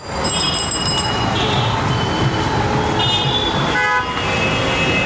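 Busy street traffic running steadily, with vehicle horns tooting several times; a short horn blast stands out about four seconds in.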